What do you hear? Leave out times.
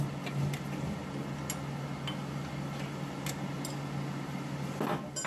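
Light metallic ticking and rattling as a nylock nut is worked off a freshly cut M12 × 1.75 thread held in a lathe's three-jaw chuck, over a steady low hum.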